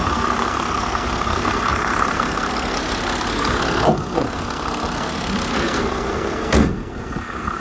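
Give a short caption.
Mercedes Sprinter 519 CDI's V6 diesel idling steadily with the bonnet open.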